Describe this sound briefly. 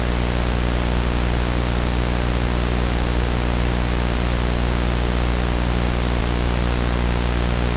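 Steady hum and hiss of analogue videotape playback: a buzzing hum with many evenly spaced overtones under an even hiss, unchanging throughout.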